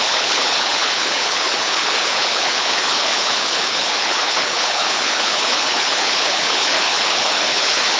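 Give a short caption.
Kegon Falls and the whitewater river in the gorge below it, a steady, unbroken rush of falling water.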